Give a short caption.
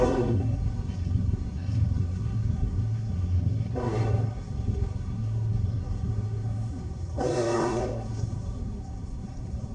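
BNSF diesel freight locomotives passing with a steady low engine rumble while the lead unit sounds its horn.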